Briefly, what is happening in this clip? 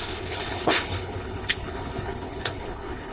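A few short sharp clicks and knocks.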